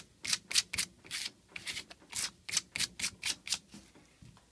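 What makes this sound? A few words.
abrasive pad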